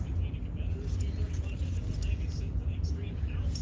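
Steady low hum of the room with a few faint light clicks of a metal carburetor being handled and turned in the hand.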